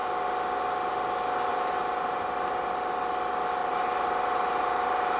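Shop fan and air conditioner running: a steady drone with a constant pitched hum.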